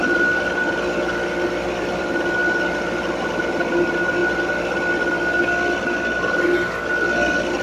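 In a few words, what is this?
leaf blower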